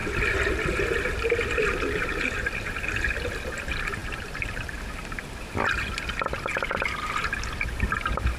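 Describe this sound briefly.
Muffled underwater water noise picked up by an action camera held beneath the surface: swirling and bubbling.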